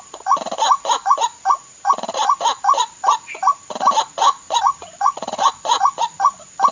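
White-breasted waterhens calling: harsh, repeated "wak" notes in quick succession, about three to four a second, broken by short pauses.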